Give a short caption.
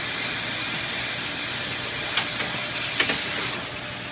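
Koyo automated grinding line running.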